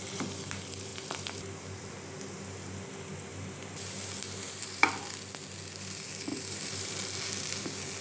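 Turmeric-coated eggplant slices sizzling in a little oil in a frying pan, the sizzle getting louder about three and a half seconds in. A metal spoon clinks once against the pan as the pieces are moved.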